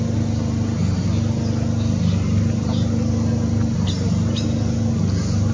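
Steady low engine hum, like a vehicle idling, with a few short, faint high chirps about four seconds in.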